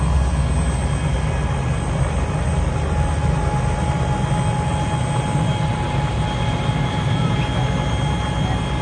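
Small two-bladed helicopter running on the ground with its rotor turning: a steady low rotor rumble with a thin, steady whine above it.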